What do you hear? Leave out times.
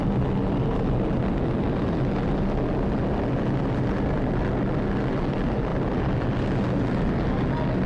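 New York City subway train running past the station platform, a loud, steady rumble of wheels on rails and traction motors as the cars move through the station.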